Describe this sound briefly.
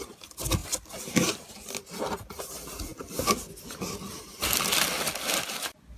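A cardboard shipping box being opened and unpacked by hand: irregular scrapes, tears and knocks of cardboard and packaging.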